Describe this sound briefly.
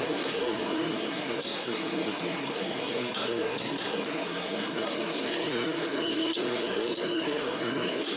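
Steady electrical hum of laboratory equipment, with scattered light clicks and taps from handling items on the bench.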